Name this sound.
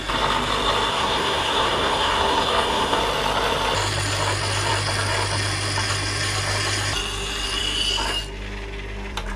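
power tool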